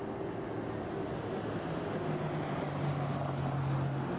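Freight train of lumber-loaded flatcars rolling past with a steady rumble, growing louder. A road vehicle passes close by near the end, its hum dropping in pitch.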